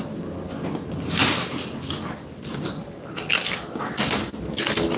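Plastic stencil pieces being peeled up and lifted off a painted plaque: a series of short, quiet crinkling and scraping strokes, closer together in the second half.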